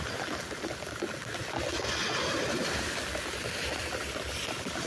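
Rain pattering on the fabric of a beach umbrella overhead: scattered drops ticking over a steady hiss that swells briefly about two seconds in.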